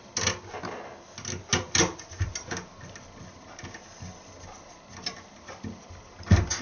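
Screwdriver driving a screw into the Synology DS415+ NAS's metal chassis: scattered clicks and light knocks of the tool and small metal parts, with a sharper knock near the end.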